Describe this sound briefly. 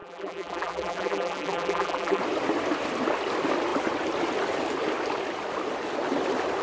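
Shallow creek babbling over a stony bed.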